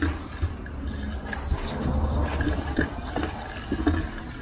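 Bicycle riding noise picked up by a bike-mounted action camera: a steady low rumble of wind and road on the microphone, with scattered light rattles and clicks from the bike.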